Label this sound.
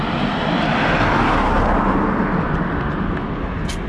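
car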